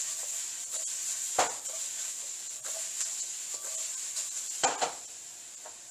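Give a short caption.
Chicken wings and diced peppers sizzling in a hot wok while a utensil scrapes and clanks against the metal as they are tossed.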